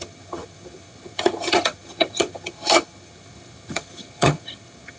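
Hard plastic toy pieces clicking and knocking as a toy takoyaki plate is pushed into the slot of a plastic toy restaurant counter: a run of light clacks, a sharp click about three seconds in and another about a second and a half later.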